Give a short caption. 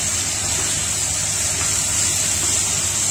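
Marinated chicken pieces sizzling in ghee and spice masala in a stainless steel pan as they are stirred with a wooden spatula.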